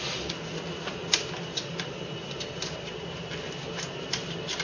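Keys of a MacBook Air 11-inch keyboard clicking as they are pressed, a handful of separate presses spaced irregularly, with a few quick ones near the end.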